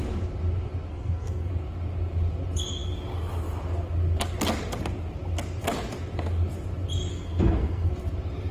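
Steady low hum of room noise, with a few sharp knocks and thuds around the middle, the loudest a little before the end, and two brief high squeaks.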